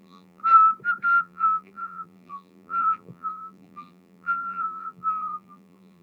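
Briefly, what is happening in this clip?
A man whistling casually.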